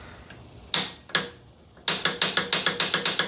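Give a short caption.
Ratcheting torque wrench on a clutch bolt.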